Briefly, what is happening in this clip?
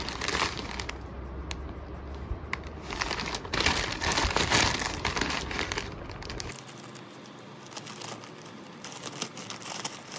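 Plastic packaging crinkling and tearing as a courier mailer and the plastic bag inside are pulled open by hand.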